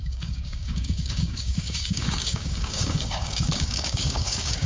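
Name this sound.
horse hooves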